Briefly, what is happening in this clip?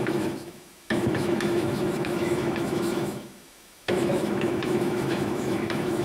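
Chalk writing on a blackboard: faint scratching and sharp little taps of the chalk in three stretches with short pauses between, over a steady low hum.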